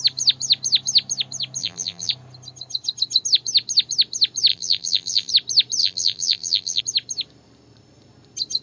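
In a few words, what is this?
munia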